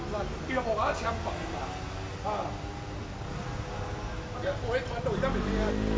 Ln., Chengfu Rd., Nangang Dist., Taipei City - Quarrel
Quarrel, Rode NT4+Zoom H4n
台北市 (Taipei City), 中華民國